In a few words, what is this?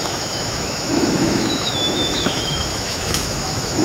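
rooster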